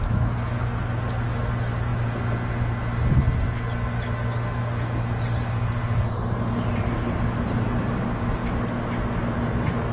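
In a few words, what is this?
road traffic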